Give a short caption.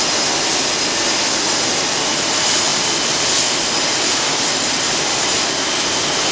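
Jet engines of F/A-18 fighters running on an aircraft carrier's flight deck.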